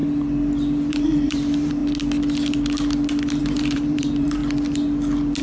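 Scattered small crisp clicks and crunches of a Sakura Matcha Pocky biscuit stick being bitten and chewed, over a steady low hum.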